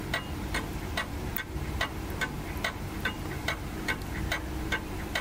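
Fusee dial clock movement ticking evenly, about three ticks a second: the escapement beating steadily, the movement running well on its re-toothed great wheel.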